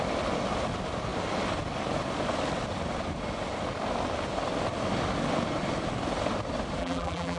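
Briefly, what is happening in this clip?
Sikorsky CH-53 heavy-lift helicopter running close by as it sets down and sits on the grass with its rotors turning.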